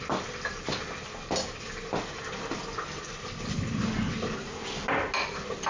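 Bowls and dishes clinking as they are set down on a table, with several sharp clinks and the loudest cluster about four and a half seconds in, over a steady hiss of kitchen background.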